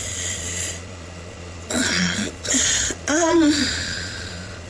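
A woman's voice between sentences: a breath in, then a few short spoken sounds about two seconds in, over a steady low electrical hum.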